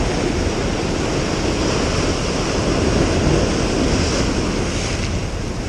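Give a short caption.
Ocean surf washing and breaking against the rocks, with wind buffeting the microphone.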